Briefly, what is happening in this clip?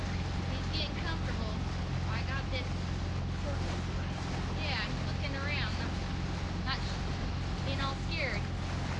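Mercury outboard motor on an inflatable dinghy running at a steady speed, with wind on the microphone.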